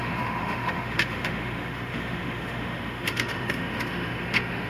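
Scattered sharp clicks and light handling noise from a black plastic sheet being fitted over a laptop motherboard, over a steady low electrical hum.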